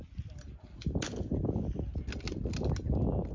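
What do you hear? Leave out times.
Sharp cracks of .22 rimfire rifle shots, many of them at irregular intervals, over heavy wind rumble on the microphone.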